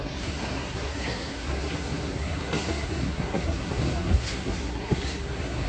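Electric multiple unit (EMU) suburban train running, heard from the open doorway of its coach: a steady rumble of wheels on rail with clickety-clack from the rail joints and points. A few sharper clicks come about two and a half, four and five seconds in.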